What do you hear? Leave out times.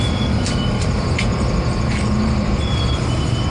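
Esmach baguette moulder running: a steady motor hum.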